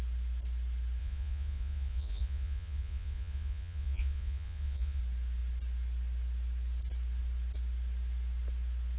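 Computer mouse clicking about ten times, unevenly spaced and sometimes in quick pairs, as wire ends are dragged and placed in a circuit simulator, over a faint steady low hum.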